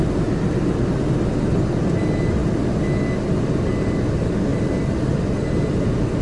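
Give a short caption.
Car driving slowly, heard from inside: a steady low rumble of engine and tyres.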